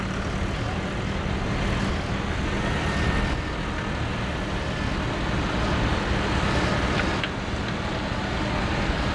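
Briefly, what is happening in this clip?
Fendt 724 tractor's six-cylinder diesel engine running steadily while working a Gregoire Besson six-furrow reversible plough.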